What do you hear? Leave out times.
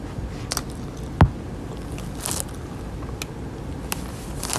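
Brief crinkling rustles of a plastic bag while eating.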